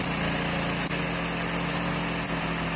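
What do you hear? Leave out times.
Petrol-engined abrasive rail saw running at full speed, its cutting disc grinding through a steel rail.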